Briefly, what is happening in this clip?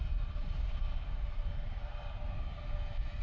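Jet airliner's engines running, a loud, steady low rumble with several thin whining tones above it.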